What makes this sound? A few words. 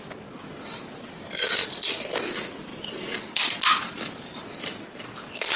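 chewing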